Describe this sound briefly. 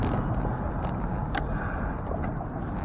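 Steady road and wind noise of a moving bicycle ride, with a few sharp clicks along the way.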